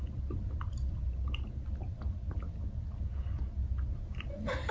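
People chewing jelly beans with closed mouths: faint wet mouth clicks over a steady low rumble. Near the end come a few louder short bursts of sound.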